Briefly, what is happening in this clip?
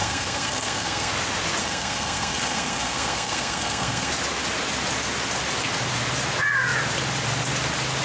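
A few sharp metallic clicks as a hand tool works at the exposed clutch and gear parts of a Honda CM125T engine, over a steady hiss.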